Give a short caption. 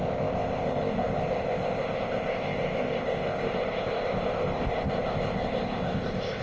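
Garden-scale two-truck Shay logging train running along its track, a steady, even rolling noise of wheels and running gear over a low rumble.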